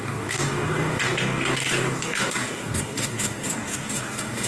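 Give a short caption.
A spice sachet being shaken and tapped over a steel bowl to pour masala powder onto chicken.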